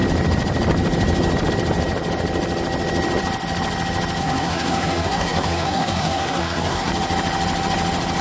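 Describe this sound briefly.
Helicopter in flight, heard from on board: the rotor and engine run with a steady hum and a constant rush of noise.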